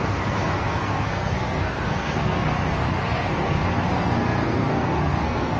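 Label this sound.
traffic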